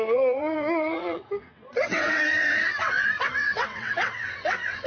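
People laughing and shrieking. A long wavering cry comes first, then, after an abrupt change about one and a half seconds in, a mix of laughter and screams with many short rising cries.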